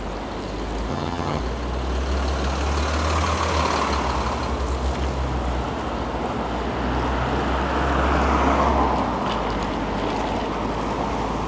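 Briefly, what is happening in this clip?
Road traffic on a wide city street: a steady rumble of cars and buses.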